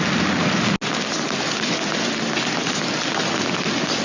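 Rain falling in a steady hiss, with scattered drops tapping close by; the sound drops out for an instant about a second in.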